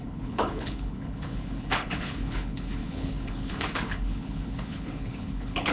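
Papers rustling and small knocks and clatters from objects being handled on a desk, a few separate bursts over a steady low electrical hum.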